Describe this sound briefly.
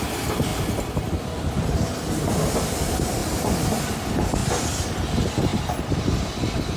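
Hiroshima Electric Railway street trams running slowly over curved track and points: the wheels knock and clatter irregularly over the switch and rail joints.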